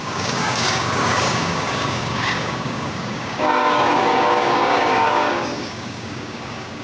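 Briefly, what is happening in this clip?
Double-stack intermodal freight cars rolling past with a steady rumble and wheel clicks.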